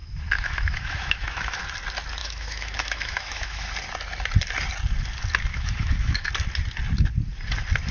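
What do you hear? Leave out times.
Radio-controlled model bulldozer driving through a muddy puddle.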